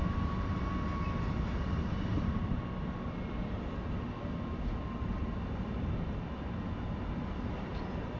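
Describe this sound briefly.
A train moving through a railway station: a steady low rumble of wheels on rails.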